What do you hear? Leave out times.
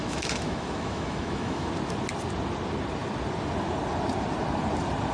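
Handling of a weighted cast net being gathered up: a few short, sharp clicks.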